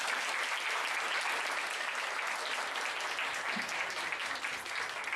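Audience clapping steadily, thinning slightly near the end.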